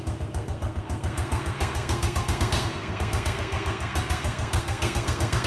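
Single-cylinder diesel engine of a walking tractor running with a rapid, even beat and some sharp ticking, while it blows thick exhaust smoke.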